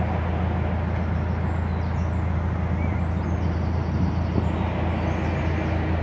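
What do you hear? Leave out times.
Narrowboat's diesel engine running steadily at cruising speed, a low even hum, over the noise of motorway traffic.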